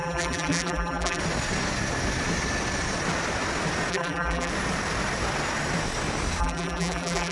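Handheld angle grinder with a cutting disc running under load, cutting through a ceramic floor tile with a steady, loud grinding.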